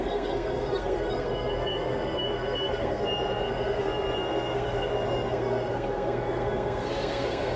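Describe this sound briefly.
BNSF diesel-electric freight locomotive approaching and rolling slowly past close by, its engine growing steadily louder.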